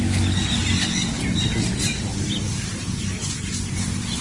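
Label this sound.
birds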